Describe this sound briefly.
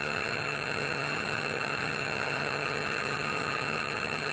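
F-35A Lightning II jet engines running at idle on the flight line: a steady turbine whine with several high held tones over a rush of air.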